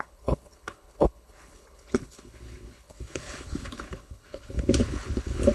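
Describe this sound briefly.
Bubbles of a silicone pop-it fidget toy being pressed.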